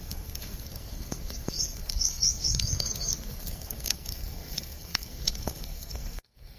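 Wood fire crackling with scattered sharp pops over a steady low rumble. A small bird chirps a quick run of about eight short high notes about two seconds in.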